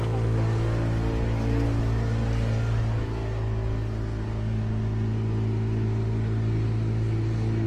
surrounded by sand, wather, camels and some hidden crocodiles